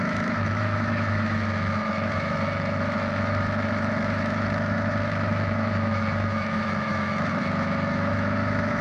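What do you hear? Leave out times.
BMW R nineT's air/oil-cooled boxer twin running at a steady cruise, with wind and road noise and a steady whine that drifts slowly up and down in pitch.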